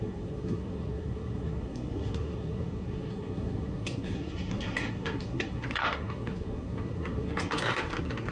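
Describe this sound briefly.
Small clicks and rustles of makeup brushes and their plastic packaging being handled and set down on a table.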